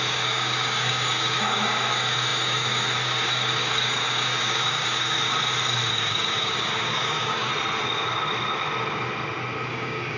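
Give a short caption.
Ward 3DB capstan lathe running, its headstock gearbox and spindle giving a steady mechanical whine.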